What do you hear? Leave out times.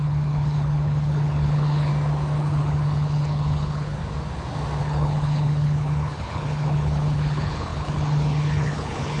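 Jet engines of a rear-engined T-tail airliner on approach, growing louder as it nears.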